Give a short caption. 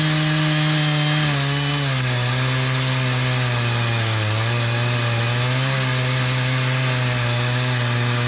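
Two-stroke chainsaw on an Alaskan chainsaw mill running near full throttle, ripping lengthwise through an ash log.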